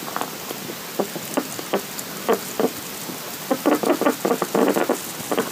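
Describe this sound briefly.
Pet rat nibbling food and rooting through pellet litter.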